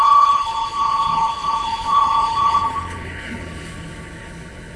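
Diesel locomotive horn sounding one long two-note blast for about three seconds, then cutting off, leaving a low background rumble.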